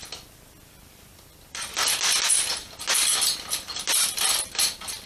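Boxing gloves landing on a heavy punching bag in quick combinations: three or four bursts of rapid strikes, starting about one and a half seconds in.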